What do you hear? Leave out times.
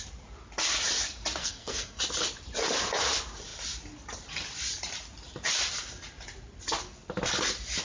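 Steel trowel scraping and patting wet cement mortar onto a wire-mesh form, in irregular strokes and scrapes.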